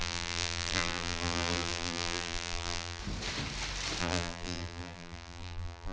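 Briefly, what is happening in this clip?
Plastic packaging and bubble wrap crinkling and rustling as it is pulled off and handled. The crackle is irregular, with a few louder rustles.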